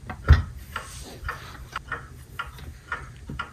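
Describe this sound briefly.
The brass top plate of an antique astronomical regulator movement being lifted off its pillars.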